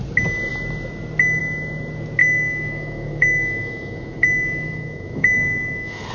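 A click, then a dashboard chime ringing six times, about once a second, each tone fading, over the faint low hum of the Buick Encore GX's engine starting and idling, heard inside the cabin.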